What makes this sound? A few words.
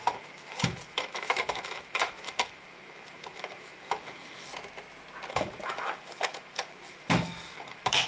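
plastic housing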